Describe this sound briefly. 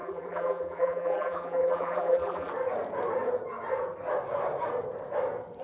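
Many dogs barking at once in shelter kennels, a continuous din of overlapping barks.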